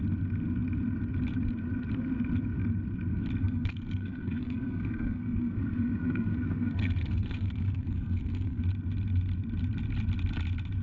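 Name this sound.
bicycle riding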